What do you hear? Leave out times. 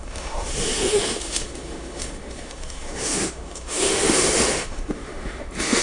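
A person eating stir-fried instant noodles wrapped in roasted seaweed, close to the microphone: irregular chewing and mouth sounds, with wooden chopsticks clicking against ceramic dishes.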